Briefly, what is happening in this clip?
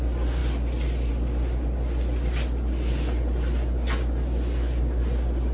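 Steady low hum of room noise, with a few faint soft scuffs as a person shifts position on the floor.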